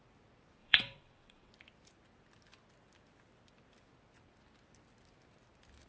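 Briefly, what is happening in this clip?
Small clear plastic bag being pulled open and squeezed by hand.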